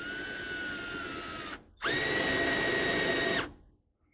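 Electric drill boring half-inch holes through deck boards, in two runs of nearly two seconds each. The first run's whine sags slightly in pitch under load; the second is higher, louder and steady.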